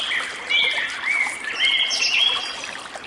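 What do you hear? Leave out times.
A shallow stream running over rocks, a steady trickling rush, with birds singing repeated short chirping phrases over it.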